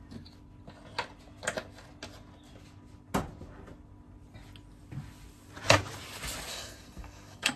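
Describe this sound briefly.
Scattered light knocks and clatter of kitchen things being handled on a counter: a milk carton set down and a plate of sandwiches lifted off a plastic cutting board.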